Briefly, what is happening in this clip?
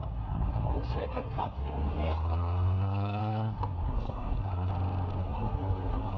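Touring motorcycle engine running at road speed with wind rushing over the bike.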